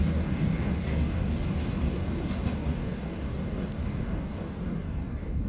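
Passenger train of n-Wagen coaches rolling away along the track, its wheel-on-rail rumble fading steadily as it recedes, with a few clicks over rail joints about one to two seconds in.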